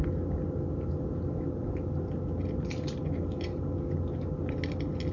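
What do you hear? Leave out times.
A cat chewing and crunching dry kibble, with many small irregular crunches throughout, over a steady low hum.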